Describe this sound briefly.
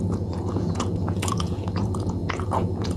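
Close-miked eating: a person biting into and chewing crusty baked pastry, with irregular crisp crunches over soft, wet chewing. A few sharp bites stand out louder than the rest.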